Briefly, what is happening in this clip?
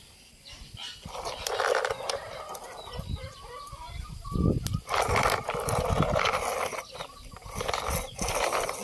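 Chickens clucking in the background.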